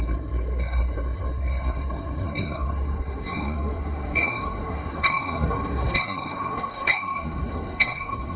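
An NJ Transit passenger train pulling into the station and rolling past, with a low rumble and wheel noise, and a brief rush of noise as its front passes about five and a half seconds in. A bell rings steadily about once a second throughout.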